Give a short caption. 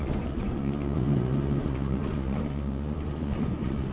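Engine and road noise heard from inside a moving car, a steady low rumble whose engine note shifts up and down a few times, with a few scattered clicks.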